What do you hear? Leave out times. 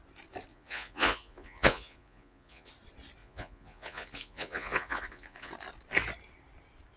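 Plastic parcel packaging being torn open and crinkled by hand: irregular rustling and ripping.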